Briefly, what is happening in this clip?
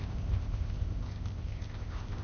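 Sea ambience: water lapping and splashing, with light splashes, over a steady low rumble.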